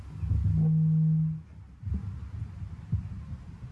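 A man's voice holding one steady hummed 'mmm' for under a second, starting about a second in, amid a few low rumbling thumps.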